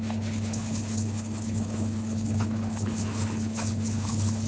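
Table salt shaken from a canister, the grains pattering onto paper and wet glue in a fine scatter of tiny ticks. A steady low hum runs underneath.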